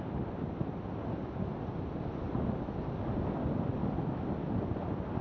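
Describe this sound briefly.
Steady rushing wind and tyre noise from a 2002 BMW E46 330Ci at cruising speed, with wind buffeting the microphone; no distinct engine note stands out.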